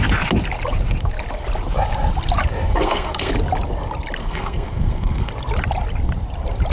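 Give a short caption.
Water sloshing and splashing against the side of a boat as a big pike is held by hand in the water for release. A few sharp knocks come through.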